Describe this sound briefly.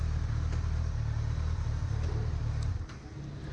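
Kawasaki Z1000's inline-four engine running while the motorcycle is ridden along, a loud steady low drone that dips and rises slightly.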